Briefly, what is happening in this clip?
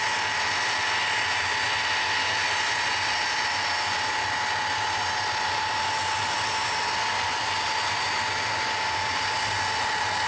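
Ilyushin Il-62 airliner's jet engines running steadily: a high, even whine over a constant rushing roar.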